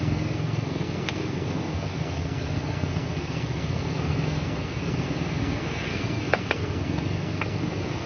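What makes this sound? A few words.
vehicle engine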